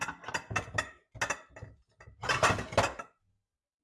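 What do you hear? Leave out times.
Cutlery knocking and clinking against dishes while potatoes are served onto a plate.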